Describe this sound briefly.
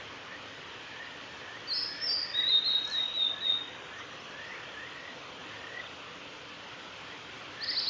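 Male blue-and-white flycatcher singing.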